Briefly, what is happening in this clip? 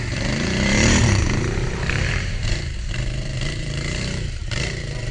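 Quad bike (ATV) engines running and revving on a muddy trail, the engine note rising and falling with the throttle.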